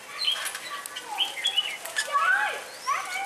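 Red-whiskered bulbuls singing: a run of short, warbling whistled phrases that rise and fall in pitch, with a few sharp clicks in between.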